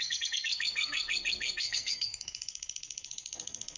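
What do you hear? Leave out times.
A lutino Fischer's lovebird singing 'ngekek': a long, unbroken, very fast high-pitched chattering trill.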